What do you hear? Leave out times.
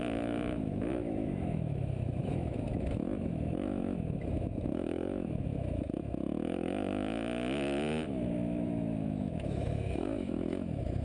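Yamaha YZ250F four-stroke single-cylinder dirt bike engine under hard riding. It revs up and falls off over and over as the bike accelerates and slows around the track.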